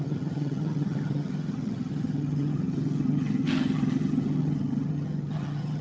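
A small engine running steadily, getting slightly louder around the middle, with a brief hiss about three and a half seconds in.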